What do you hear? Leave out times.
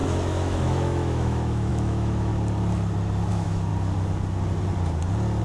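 2006 Ducati Monster 620's air-cooled L-twin engine riding through the revs, rising and falling several times.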